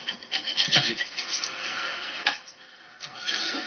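Paint being scraped off the edge of a Boxford lathe's apron casting with a flat hand tool, in quick back-and-forth strokes that stop briefly near the end before a little more rubbing.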